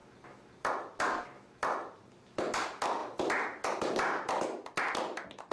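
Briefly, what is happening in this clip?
A small group clapping.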